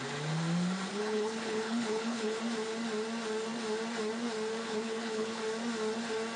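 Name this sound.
blender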